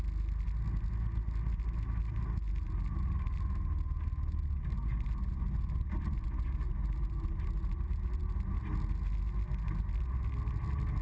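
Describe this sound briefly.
Honda Foreman ATV's single-cylinder engine running on the move, heard from a camera mounted on the machine, over a constant heavy low rumble; its pitch rises and falls gently with the throttle.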